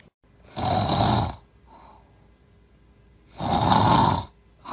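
Snoring: two loud, rasping snores about three seconds apart, each followed by a softer breath out.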